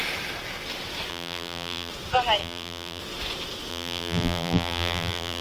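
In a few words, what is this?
siren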